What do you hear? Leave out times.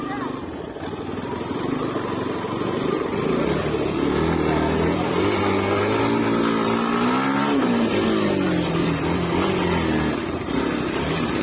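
Motorcycle engine running under a low, uneven throttle through deep mud, its note rising and falling as the revs change.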